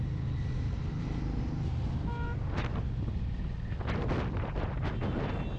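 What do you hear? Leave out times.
Suzuki Intruder cruiser motorcycle engine running steadily under way, heard from the rider's seat with wind rushing past the microphone.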